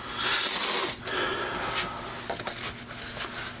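A paper scratch-off lottery ticket rustling as it is handled and tossed aside: a brief hiss of card for about a second near the start, then softer rubbing and a few light clicks.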